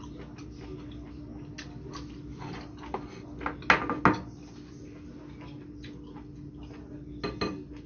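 Eating utensils knocking against dishes: wooden chopsticks and a spoon against a metal tray and a rice bowl. A few sharp clicks, the loudest two close together about three and a half seconds in and another near the end, over a steady low hum.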